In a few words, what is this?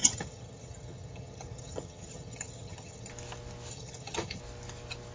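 carburetor parts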